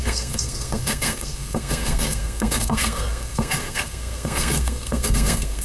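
Writing on paper: short scratchy strokes and small taps of a drawing tool as a name is signed.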